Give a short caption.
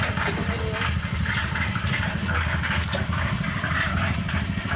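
A small engine running steadily, a low unbroken drone.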